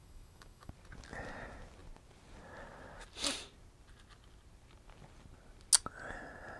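A person breathing quietly through the nose, with one short, sharp sniff halfway through and a single small click near the end.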